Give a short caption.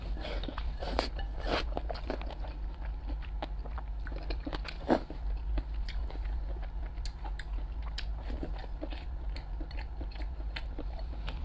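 A person chewing and crunching food, with many small sharp, irregular clicks of bites and chews, over a steady low hum.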